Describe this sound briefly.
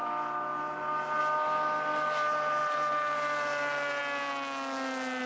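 Engine and propeller of a radio-controlled aerobatic model airplane making a low, fast pass.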